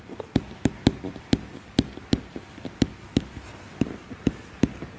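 Stylus tapping on a tablet screen while handwriting: a quiet run of sharp clicks, about three a second.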